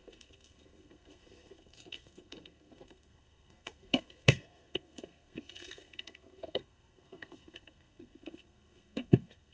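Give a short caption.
Debris of rubber bands, seeds and coins tipped out of a Shark Navigator vacuum's dust cup onto a shag rug, rattling and clinking out in several bursts.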